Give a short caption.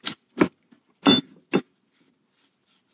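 Scattered clinks and knocks of steel milling-vise parts being handled in a plastic tub of degreaser.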